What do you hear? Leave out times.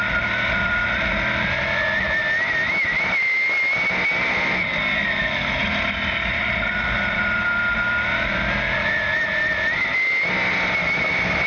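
410 sprint car's V8 engine heard on board at racing speed.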